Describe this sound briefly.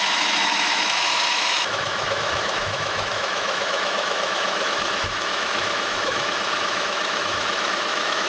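775 DC motor driving a 3D-printed multi-stage planetary gearbox, running with a whine from the motor and plastic gears.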